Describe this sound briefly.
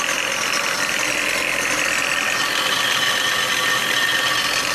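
Craftsman 113.225931 6x48-inch belt and 9-inch disc sander running steadily and loudly, with a belt the owner says is a little loose but runs okay.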